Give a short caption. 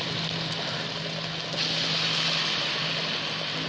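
Moringa-leaf bondas deep-frying in hot oil.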